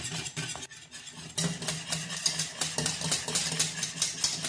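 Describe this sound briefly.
A whisk clicking and scraping rapidly against the sides of a non-stick saucepan as crème pâtissière is stirred without stopping over low heat.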